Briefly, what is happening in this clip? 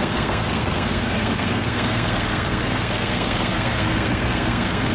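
Engines of tracked Argo 6x6 amphibious ATVs running steadily as they drive through a creek.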